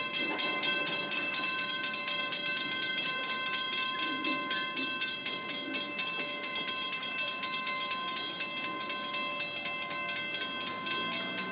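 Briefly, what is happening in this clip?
Freight cars rolling slowly past on the rails.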